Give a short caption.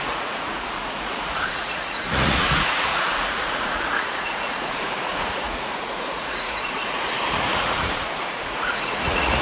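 Small surf washing onto a sandy beach with wind buffeting the microphone, a steady rushing noise.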